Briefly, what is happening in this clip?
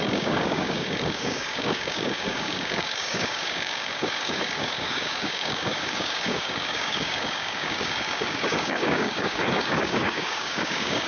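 Wind buffeting the microphone of a camera moving along a path, an uneven, gusting rumble.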